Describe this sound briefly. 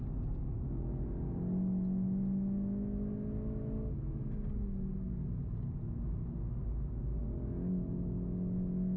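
Volkswagen Golf GTI TCR's turbocharged 2.0-litre four-cylinder under hard acceleration, heard from inside the car.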